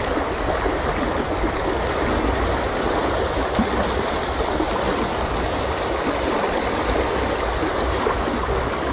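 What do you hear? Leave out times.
A fast, shallow river rushing steadily over rocks, a dense even wash of running water that the speaker calls very fast.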